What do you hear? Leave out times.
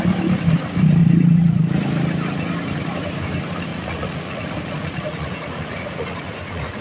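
A diesel-engine-driven corn sheller running steadily while threshing corn cobs: a steady low hum over a noisy rattle.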